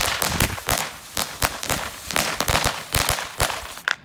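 A strip of small Nico Lady Cracker firecrackers going off one after another. They make a quick, irregular run of sharp bangs that stops a little before the end.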